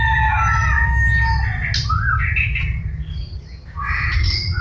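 White-rumped shama (murai batu) singing a varied run of whistled and chattering phrases, thinning out to a short pause about three seconds in before starting again.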